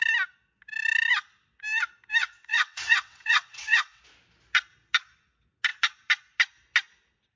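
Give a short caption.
Turkey box call with a purpleheart lid on a solid cedar box, played as hen yelps.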